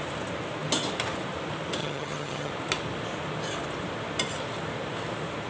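Metal spatula stirring boiled black chickpeas into frying masala in a metal kadhai: a steady sizzle with sharp clinks of the spatula against the pan about once a second.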